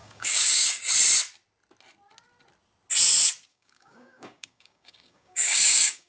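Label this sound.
air blow gun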